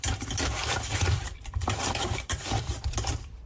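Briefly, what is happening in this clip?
Hands rubbing and scrubbing salted pieces of raw fish in a stainless steel bowl, an irregular wet rubbing and scraping, washing the fish with salt.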